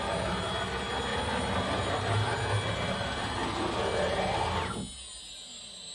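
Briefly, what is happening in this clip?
CNC router spindle driving a drill bit into a melamine-faced chipboard base.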